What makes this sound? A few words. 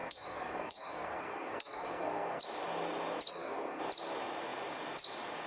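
ground squirrel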